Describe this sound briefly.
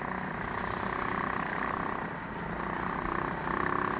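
Coleman minibike's small single-cylinder four-stroke engine running hard under the rider, its pitch rising and falling with the throttle.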